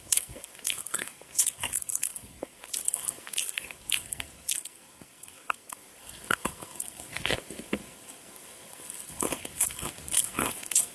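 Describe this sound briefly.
Slate pencils bitten and chewed right at a small clip-on microphone: dense, sharp crunching and cracking of the brittle stone.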